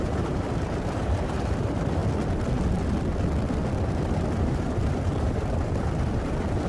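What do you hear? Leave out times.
Helicopter noise recorded from aboard the aircraft: a steady, loud rotor and engine din.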